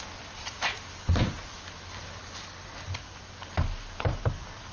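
A few scattered knocks and clicks. The loudest is a dull thump about a second in, and three more come in quick succession near the end.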